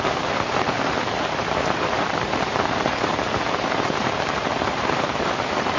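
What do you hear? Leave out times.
Steady heavy rain falling on a thatched palm-leaf roof and surrounding leaves: an even, unbroken hiss of drops that does not let up or change.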